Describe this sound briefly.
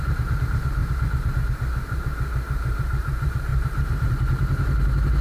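Suzuki GS500's air-cooled parallel-twin engine idling steadily.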